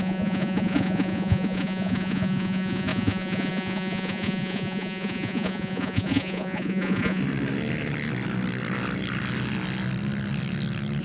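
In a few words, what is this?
ATV engine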